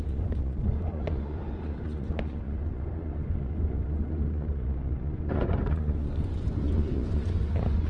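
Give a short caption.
Steady low rumble of wind on the microphone over open water, with a few light clicks and some water noise as a fish is handled over the bellyboat's side.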